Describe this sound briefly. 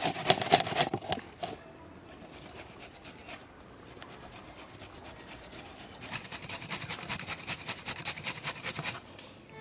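Carrots being grated by hand on a flat metal grater resting on a steel tray: a steady run of quick scraping strokes, broken by a few short pauses.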